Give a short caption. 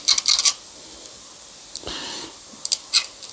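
Hobby knife blade scraping mold lines off a small plastic model part in quick short strokes.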